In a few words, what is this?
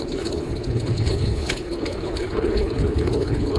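bicycle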